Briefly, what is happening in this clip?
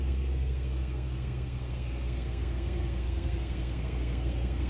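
Scania bus engine and drivetrain heard from inside the passenger saloon while the bus is under way.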